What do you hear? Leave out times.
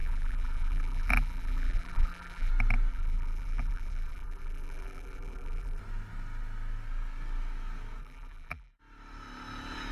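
Arctic Cat 550 ATV on Tiger Tracks snow tracks running across snow, its engine note rising and falling with the throttle.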